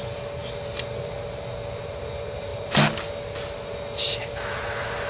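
One sharp knock about halfway through, over a steady hum, followed a second later by a brief high rustle.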